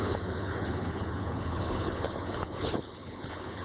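A vehicle engine idling with a steady low hum. Fabric rubs and a few sharp clicks come from a phone shifting in a shirt pocket about two to three seconds in, after which the sound drops a little.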